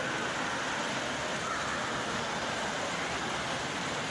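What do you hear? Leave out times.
Steady, even rushing background noise with no distinct events: the ambience of a busy indoor space.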